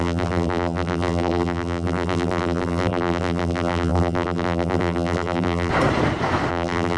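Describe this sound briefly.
Kintetsu 1021 series electric train running at speed, heard from inside.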